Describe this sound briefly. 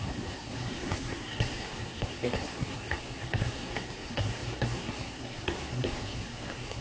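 Irregular light clicks and taps of a stylus on a tablet screen while equations are handwritten, over a faint steady hiss.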